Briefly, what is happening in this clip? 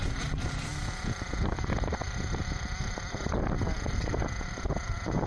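Small two-stroke nitro glow engine of a 1/8 scale RC truggy running and revving up in short bursts a few times as the truck is driven.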